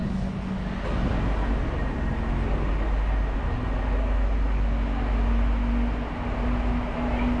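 Vehicle engine running steadily under a broad rumble, with a low drone whose pitch rises a little after about a second.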